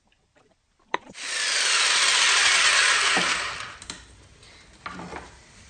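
Corded electric jigsaw cutting through a wooden decking board: it starts just after a click about half a second in, runs for about two seconds, then stops.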